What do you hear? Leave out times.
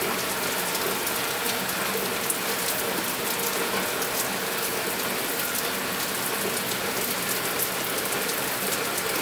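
Steady rain falling, an even hiss with many small drop ticks striking hard surfaces.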